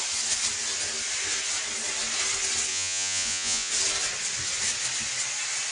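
Kärcher steam cleaner blowing a continuous jet of steam from its nozzle, a steady hiss.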